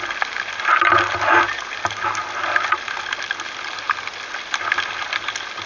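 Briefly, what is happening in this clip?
Underwater recording of a diver loading a wooden roller speargun.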